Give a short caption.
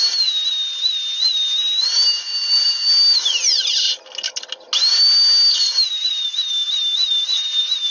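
Router in a router table running at a high whine, its pitch sagging and wavering as the bit cuts slots into wood strips fed along the fence.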